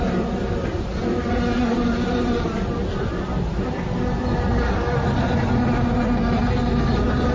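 Bees buzzing as they forage among flowers: a faint, wavering hum that swells and fades as they move and grows a little louder near the end.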